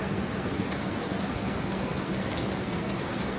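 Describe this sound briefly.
Small homemade Morse code switch being tapped with a finger: light, sharp clicks in irregular short runs, over a steady low hum.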